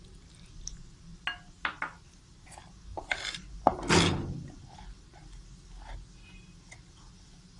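Metal spoon stirring potato strips in a wet, spiced gram-flour batter in a ceramic bowl, clinking against the bowl. A few light clinks come first, then louder scraping strokes about three and a half seconds in, then softer stirring.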